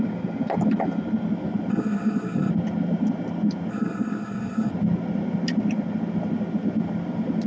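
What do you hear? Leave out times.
Steady low hum with scattered short, sharp clicks and taps as a laptop motherboard, a card and hand tools (pliers, soldering iron) are handled on a workbench.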